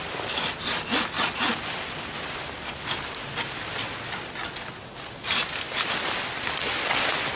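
A leafy green branch rasping and swishing as it is hauled over the woodland floor, in a quick run of strokes about half a second in and a louder, denser stretch near the end.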